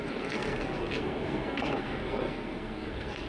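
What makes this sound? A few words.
clicks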